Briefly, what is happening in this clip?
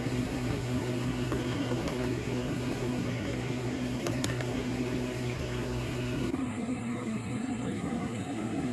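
Steady hum and hiss of a kitchen fan.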